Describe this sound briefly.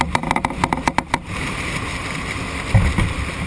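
Outboard motor on a flat-bottom tunnel-hull boat running at a steady speed, with water rushing along the hull and wind on the microphone.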